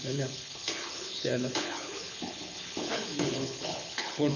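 A metal spoon stirring diced bottle gourd and tomato in a steel kadai on a gas stove, the vegetables sizzling lightly as they fry, with a few sharp clicks of the spoon against the pan.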